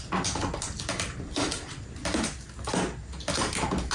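Protective plastic film being peeled off a computer monitor, crackling in irregular snaps, with a few louder cracks in the middle.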